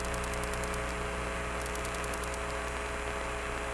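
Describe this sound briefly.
Steady electrical hum with a layer of hiss, unchanging throughout.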